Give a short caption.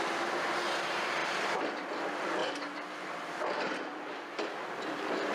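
Liebherr R960 excavator's diesel engine running steadily under load while its bucket works through concrete rubble, with several sharp knocks and clanks of steel on broken concrete.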